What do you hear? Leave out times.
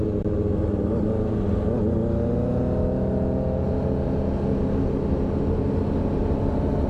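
Scooter and sport motorcycle engines running while riding along a street.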